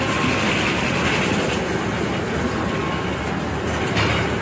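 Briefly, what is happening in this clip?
Circular sawmill head saw and log carriage running steadily.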